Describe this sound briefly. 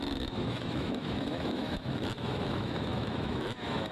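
A pack of dirt bike engines idling and revving together on a race start line, many engines overlapping.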